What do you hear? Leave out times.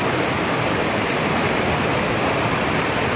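Fast-flowing, swollen river rushing steadily in an even roar of water with no breaks.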